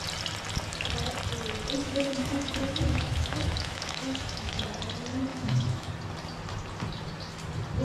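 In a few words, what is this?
frying oil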